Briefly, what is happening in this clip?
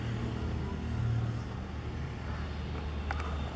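Steady low rumble of urban road traffic.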